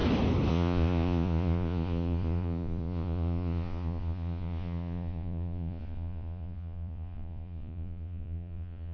MSP Spotters Park - 30L Operations from the Spotters Park July 4, 2022
A nice warm summer Independence Day evening at the Minneapolis/St Paul International Airport Spotters Park. Planes were landing and taking off on 30L (The close runway) 30R and takeoffs on 17 at the time.
Hennepin County, Minnesota, United States